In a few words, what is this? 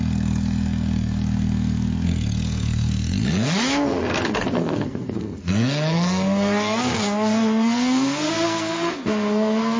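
car exhaust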